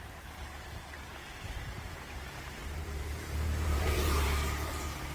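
A motor vehicle passes on a wet road: its low engine rumble and the hiss of tyres on the wet asphalt swell to a peak about three to four seconds in, then ease off.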